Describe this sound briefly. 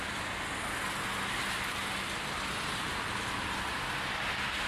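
Steady road traffic: cars passing in a continuous wash of tyre and engine noise.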